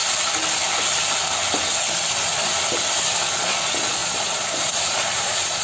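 Sliced onions and ginger-garlic paste sizzling steadily in hot oil in a stainless-steel pan, with a few light scrapes of a wooden spatula stirring them.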